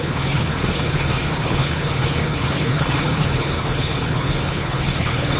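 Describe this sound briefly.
Ram 2500 pickup's engine running with a steady drone as the truck, on rubber tracks, pulls the stuck Ford Raptor back from the cliff edge through a side puller on taut tow straps.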